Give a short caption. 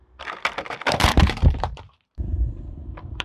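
Plastic toy vehicles cracking and breaking as a car tyre rolls over and crushes them. It comes as a series of separate crunching, snapping bursts with a few short silences between.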